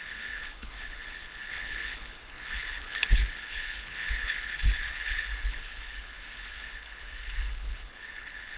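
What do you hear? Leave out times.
Skis hissing as they slide over packed powder, with wind buffeting the camera microphone.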